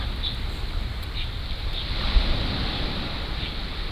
白馬文武尊王廟, Nangan Township - In front of the small temple
Birdsong, Sound of the waves
連江縣, 福建省 (Fujian), Mainland - Taiwan Border, 14 October 2014, 11:45